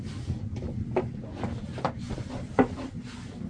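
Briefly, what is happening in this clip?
Long thin wooden rolling pin rolling flatbread dough out on a floured wooden board.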